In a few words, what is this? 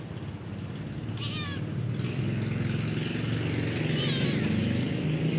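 cat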